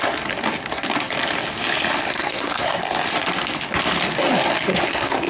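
Shiny wrapping paper crinkling and rustling in irregular bursts as a small child grips and pulls at a wrapped present to open it.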